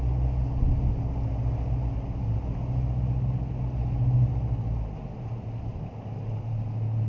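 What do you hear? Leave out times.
Charter boat's engine running under way, with water rushing along the hull and wind on the microphone.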